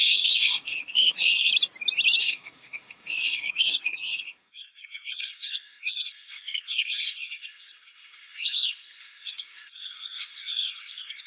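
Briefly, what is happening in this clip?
Lesser whistling ducks calling.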